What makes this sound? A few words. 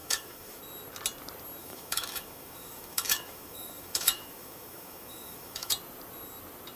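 hand tools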